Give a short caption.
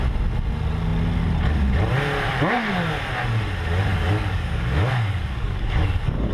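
Suzuki 750 Katana's inline-four engine running at road speed under heavy wind noise on the microphone.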